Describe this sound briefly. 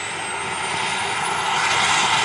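Small gas turbine engines of a radio-controlled Me 262 model jet whining at taxi power.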